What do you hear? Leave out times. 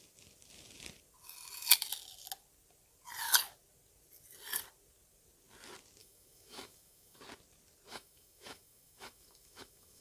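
Bites into a slice of raw Korean (Asian) pear.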